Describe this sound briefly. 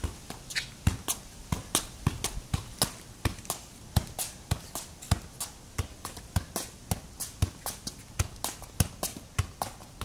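A football being juggled with the feet.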